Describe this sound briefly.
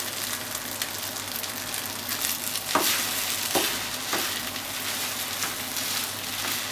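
Chicken rice sizzling in a nonstick frying pan as it is stirred and turned with a plastic spatula: a steady frying hiss with scattered sharp knocks of the spatula against the pan.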